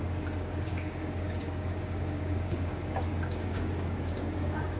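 Meat frying in oil in a pan, with scattered pops and crackles and the light clicks of metal tongs turning the pieces, over a steady low hum.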